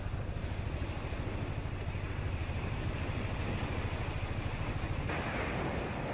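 Boat engine running with a steady low throb, under wind and water noise. About five seconds in, a louder, wider hiss takes over.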